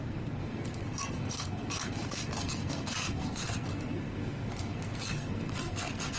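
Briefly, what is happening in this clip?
Kitchen knife sawing back and forth through a bread pizza on a plate.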